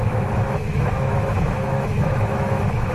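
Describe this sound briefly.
Sea-Doo RXT-X 300 RS jet ski's supercharged three-cylinder Rotax engine running at speed on the water, with water rushing past and wind on the microphone.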